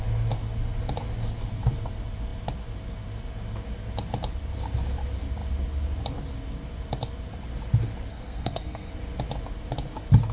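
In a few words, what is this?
computer mouse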